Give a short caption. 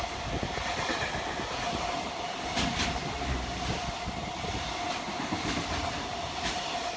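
EF210 electric locomotive hauling a long container freight train through at speed.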